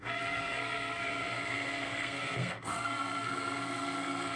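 Cricut Maker cutting machine running a cut: its motors start with a steady whine as the tool carriage and mat rollers move, break off briefly a little under three seconds in, and carry on with a shifted tone.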